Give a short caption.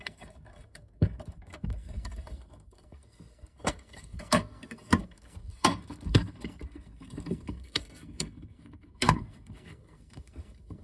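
Plastic parts of a refrigerator water filter head and its cover being handled and pushed into place: irregular clicks, knocks and rubbing.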